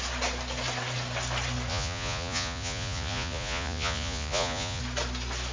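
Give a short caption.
A steady low hum with a few constant pitches.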